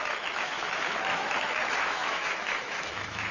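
Applause from a crowd, many hands clapping densely and steadily.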